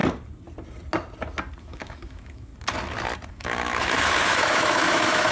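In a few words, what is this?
jigsaw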